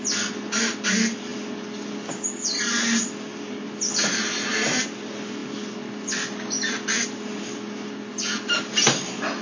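Sewer inspection camera's push cable being pulled back through a cast-iron drain line: irregular bursts of scraping and rustling over a steady electrical hum from the camera equipment.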